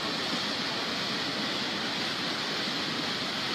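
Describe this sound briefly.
Muddy flash-flood water rushing down a rocky riverbed: a loud, steady rushing noise of torrent water.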